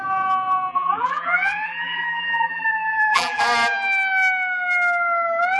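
Fire engine siren wailing, rising over about a second and then falling slowly before starting to rise again. A short horn blast sounds about three seconds in.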